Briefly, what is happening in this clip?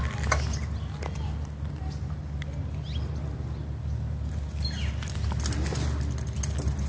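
Puppy playing with and chewing a nylon leash on concrete: soft scrabbling, rustling and scattered clicks over a low steady rumble, with a few short high chirps now and then.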